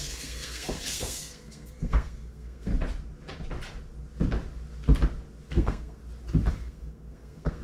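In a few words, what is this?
tap water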